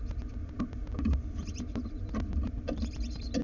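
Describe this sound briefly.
Light taps and scratches on a wooden barn owl nest box, with a few faint high squeaks.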